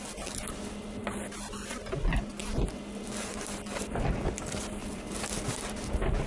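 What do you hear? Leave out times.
Fabric rustling and soft handling knocks as a cloth bassinet skirt is wrapped around the wooden base and its hook-and-loop tape pressed into place.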